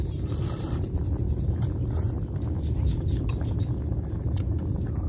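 Slurping broth from a bowl and eating noodles with chopsticks, with a few faint clicks, over a steady low wind rumble on the microphone.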